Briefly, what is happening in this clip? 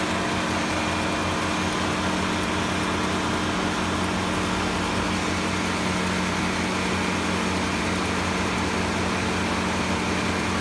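Large sawmill running.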